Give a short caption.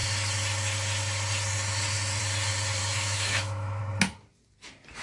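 Electric motor of an oil friction-test rig running with a steady hum, with a hissing rub from the spinning roller as the previous test's scuff is cleaned off.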